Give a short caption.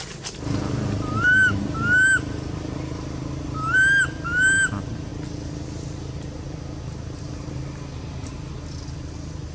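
Young macaque giving short coo calls, each a pitched note that rises and falls: two pairs.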